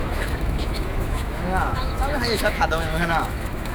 Yumen St., Taipei City - Holiday
Holiday, Walking towards the north direction, A lot of people in the street, Sunny mild weather, Aircraft flying through
Binaural recordings, ( Proposal to turn up the volume )
Zoom H4n+ Soundman OKM II
Taipei City, Taiwan